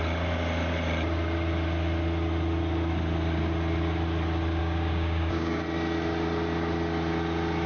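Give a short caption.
John Deere 1025R compact tractor's three-cylinder diesel engine running steadily while it works dirt with the loader and a box blade. Its pitch and level shift abruptly a few times.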